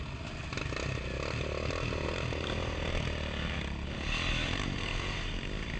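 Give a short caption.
Dirt bike engine running under load on a trail, its pitch rising and falling repeatedly as the throttle is worked, with wind rumble on the helmet microphone.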